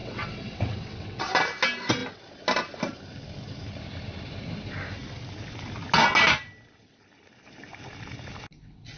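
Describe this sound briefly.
Metal cookware and utensils clinking and clattering.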